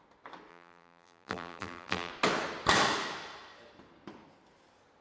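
A run of hammer knocks during hand rail installation. After two light ones, a quicker, louder group of blows comes about a second in; the loudest one rings out for about a second. A lighter knock follows near the end.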